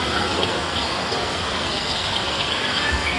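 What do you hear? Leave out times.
Several birds chirping and singing in short, scattered phrases over a steady outdoor hiss.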